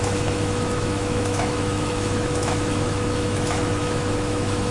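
A few faint computer-mouse clicks at uneven intervals, over a steady electrical hum and microphone hiss.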